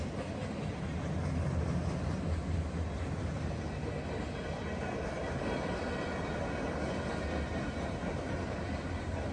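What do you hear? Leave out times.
Freight cars of a mixed manifest train rolling past at close range.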